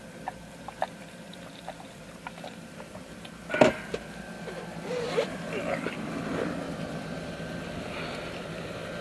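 Small clicks and handling noises inside a parked car, then a loud clunk about three and a half seconds in as the car door is opened, followed by louder, steady outdoor noise.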